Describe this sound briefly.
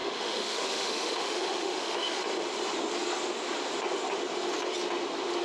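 JNR 115 series three-car electric train running past, its wheels clacking over rail joints and points with irregular sharp clicks over a steady rumble.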